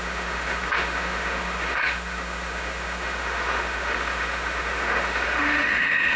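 Two short, sharp knocks about a second apart over a steady low hum and hiss, then a soft rustling swell near the end.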